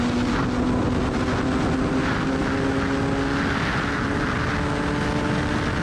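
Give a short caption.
Kawasaki Ninja ZX-10R's inline-four engine running under way.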